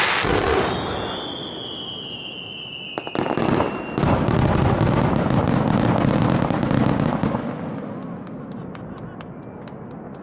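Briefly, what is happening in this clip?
Aerial fireworks display.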